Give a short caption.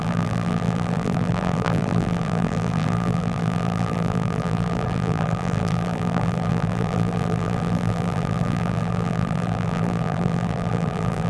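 Nippori-Toneri Liner rubber-tyred automated guideway train running on its elevated concrete guideway, heard from inside the car: a steady low hum from the tyres and running gear.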